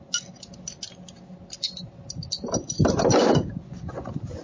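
Small metal hand tools and drill bits clinking and rattling as they are handled and tucked into the pockets of a fabric tool bag, with a louder rustle and scrape about three seconds in.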